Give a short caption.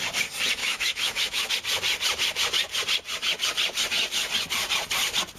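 Hand-pump pressure sprayer hissing cleaning solution onto bus seat upholstery.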